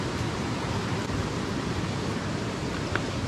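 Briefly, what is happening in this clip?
Steady rush of flowing water, as from a stream or river, with a few scattered sharp clicks or knocks.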